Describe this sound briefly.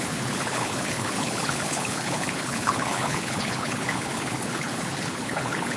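Spring whisk beating eggs and sugar in a ceramic bowl: a steady wet swishing with occasional light clicks.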